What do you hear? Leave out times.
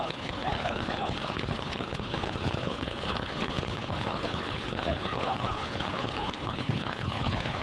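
Steady rain falling on an umbrella held just over the microphone: an even hiss thick with the small ticks of individual drops. Faint shouts are heard now and then.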